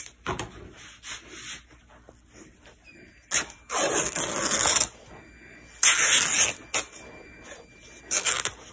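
Cloth rustling and rubbing as a fabric dress is handled and pressed down onto a textured mat, in several short bursts, the loudest about six seconds in.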